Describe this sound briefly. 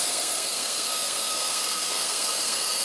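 Hand-held hot-air plastic welding gun blowing steadily, with a constant high whine over its air rush. It is melting the bitumen underside of an EPDM joint tape to weld a vertical seam onto a concrete wall.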